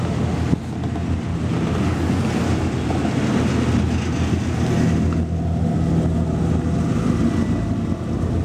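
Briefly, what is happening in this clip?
Schooner's engine running at a steady low hum, with wind buffeting the microphone and water rushing along the hull.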